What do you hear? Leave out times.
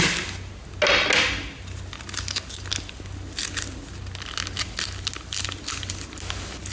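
Plastic piping bags crinkling and tearing as they are cut and peeled off soft slime.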